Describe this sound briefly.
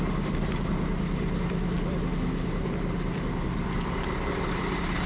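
Czech Class 811 diesel railcar idling at the platform: a steady engine hum that slowly fades.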